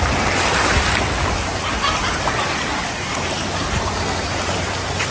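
Sea surf washing on the shore, a steady rushing of water with a few faint ticks.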